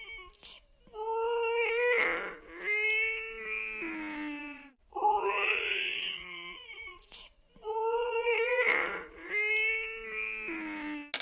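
Eerie moaning, wailing vocal sounds in a phrase of about seven seconds that plays twice, part of the video's background soundtrack. For the last couple of seconds a different held sound takes over, its pitch dipping and rising.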